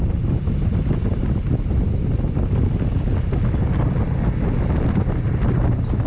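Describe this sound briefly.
LLY Duramax 6.6 L V8 turbo-diesel heard at the tailpipe while the truck drives.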